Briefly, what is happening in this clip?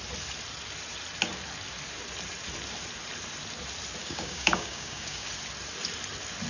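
Sliced squid, onions and peppers sizzling in a frying pan as they are stirred with a wooden spatula: a steady crackling sizzle.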